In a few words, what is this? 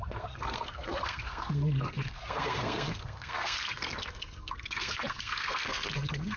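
water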